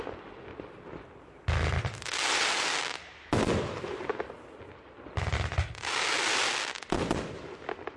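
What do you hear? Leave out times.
Evolution Fireworks 'The Branco' W-fan compound firework battery firing volley after volley of shots.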